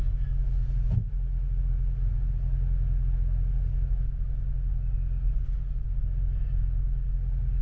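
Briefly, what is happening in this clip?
Double-decker bus heard from inside on the upper deck: its engine and running gear make a steady low rumble.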